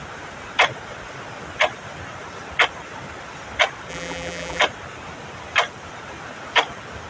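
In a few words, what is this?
clock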